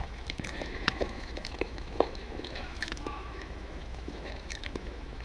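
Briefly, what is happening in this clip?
Close-miked chewing with many small wet mouth clicks and smacks scattered throughout, over a steady low hum.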